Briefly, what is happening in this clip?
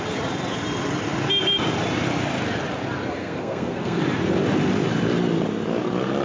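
Street traffic: motorbikes passing close by.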